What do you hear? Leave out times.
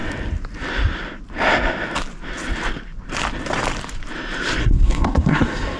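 Footsteps and rustling.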